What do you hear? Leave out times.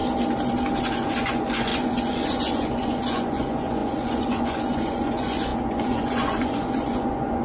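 Cured epoxy resin on an MDF heart being hand-sanded.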